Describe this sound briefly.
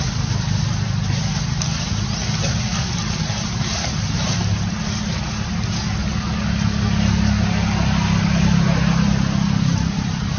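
Steady low rumble with an even hiss over it, outdoor background noise, with a few faint clicks.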